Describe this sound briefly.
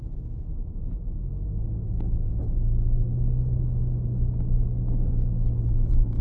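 Car cabin rumble while driving.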